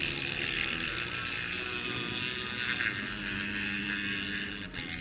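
Several dirt bike engines at high revs as the bikes race around an ice track, their pitch rising and falling as the riders work the throttle and shift.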